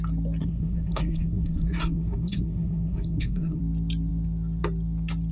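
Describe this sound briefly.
Close-up chewing of rice and curry eaten by hand, with irregular short wet mouth clicks, over a steady low hum.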